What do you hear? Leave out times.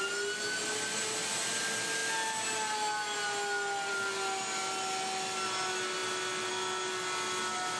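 Router in a router table starting up and running at full speed, its bit cutting a rabbet along the edge of a plywood panel: a steady high whine that wavers slightly in pitch a couple of times.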